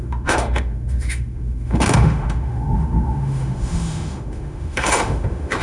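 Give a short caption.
A hotel room door being handled: a few knocks and latch clicks.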